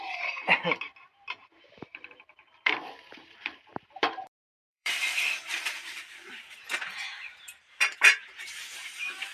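Steel kitchenware clinking and scraping: a metal spatula knocking on a griddle under a cooking rice pitha, then steel bowls knocking as rice is handled and water is poured from one steel bowl into another near the end.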